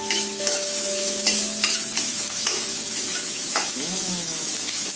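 Sliced shallots and garlic sizzling in hot oil in a wok while a metal spatula scrapes and tosses them in repeated strokes. The aromatics are being sautéed until they wilt.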